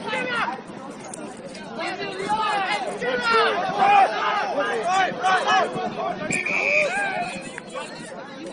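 Several voices overlapping as rugby players and sideline spectators call and shout, with no clear words. A brief high steady tone sounds about six seconds in, and the voices ease off a little near the end.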